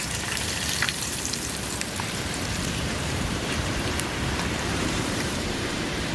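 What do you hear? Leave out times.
Selar (scad) fish frying in hot oil in a small pan on a camping gas stove: a steady sizzle.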